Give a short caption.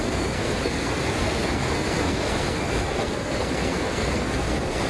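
Torrential rain pouring down and splashing hard on the ground: a steady, dense rush of water that never lets up.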